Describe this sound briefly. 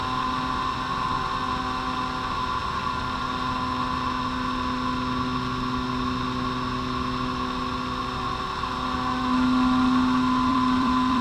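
Electric motor and propeller of a ParkZone Radian Pro model glider running at steady climbing power, heard from a camera on the plane.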